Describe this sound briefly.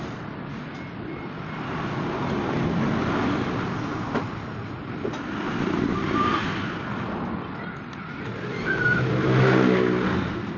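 Road traffic going by, vehicles passing one after another so the noise swells and fades.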